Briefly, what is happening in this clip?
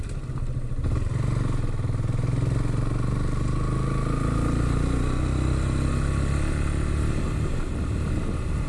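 Motorcycle engine running steadily while riding along a rough dirt road.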